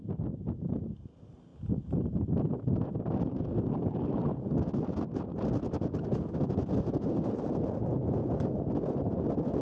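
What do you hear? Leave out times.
Wind buffeting the camera microphone.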